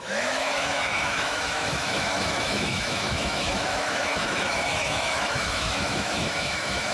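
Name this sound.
hair dryer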